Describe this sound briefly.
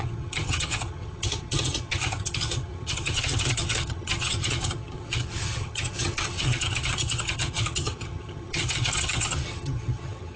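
Typing on a computer keyboard: irregular runs of quick keystroke clicks.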